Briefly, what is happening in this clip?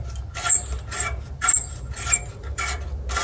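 Hand tools at work on the EGR valve of a 1999–2004 Ford Mustang V6.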